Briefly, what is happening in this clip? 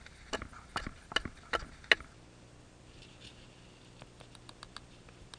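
Hatchet working a wooden stick against a wooden block: about a dozen uneven knocks.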